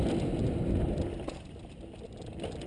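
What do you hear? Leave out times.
Mountain bike riding down a dirt singletrack, heard from a camera on the rider: tyre rumble over dirt and roots with scattered rattles and knocks from the bike.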